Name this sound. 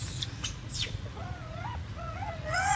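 animal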